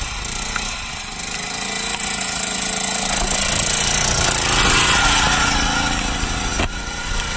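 Small lawn tractor engines running as off-road mowers drive on gravel. One comes close about three and a half to five and a half seconds in, its engine and tyre noise getting louder, then easing off.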